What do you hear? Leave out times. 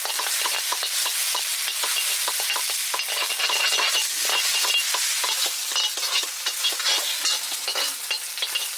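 Food frying in hot oil in a metal wok.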